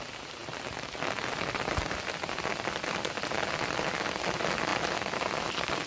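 Heavy rain falling, a dense hiss of drop impacts that grows louder about a second in.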